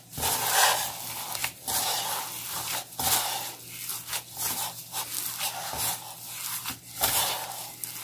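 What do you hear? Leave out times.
Hands in plastic gloves rubbing and squeezing crumbly pie dough of flour, butter and egg in a ceramic bowl: irregular rustling, crunching and squishing strokes.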